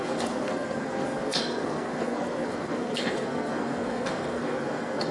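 Scattered soft, wet clicks and squishes of buttery food being handled and eaten, a few times over the stretch, over a steady low background hum.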